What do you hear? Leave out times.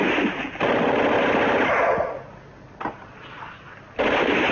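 Automatic gunfire in long, sustained bursts with short breaks between them.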